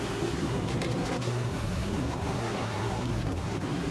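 Motorboat engine running at speed over the rush of churning, turbulent water, as a fast boat powers through a tidal race.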